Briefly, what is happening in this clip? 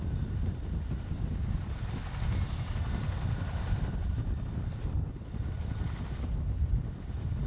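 US Army Boeing CH-47 Chinook tandem-rotor helicopter running on the ground with both rotors turning: a loud, dense low rumble with a faint steady high whine above it.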